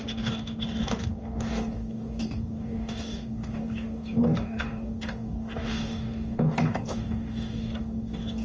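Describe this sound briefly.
Handling noise as a thin cable is fed into an open plastic EV charger enclosure: scattered light clicks and taps.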